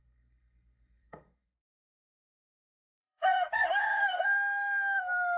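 A rooster crowing once, a single cock-a-doodle-doo lasting a little over two seconds. It begins about three and a half seconds in, wavers at the start and ends on a long held note.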